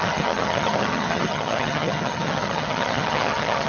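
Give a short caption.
Steady mechanical hum of a running motor, even in level, with small irregular clicks throughout.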